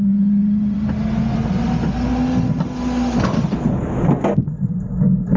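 Front-loader garbage truck's engine revved up to drive the hydraulic forks, lifting and tipping a compactor bin over the cab, with trash sliding out into the hopper in a rushing hiss. Several knocks come as the bin tips and its lid swings open, and the engine pitch drops near the end.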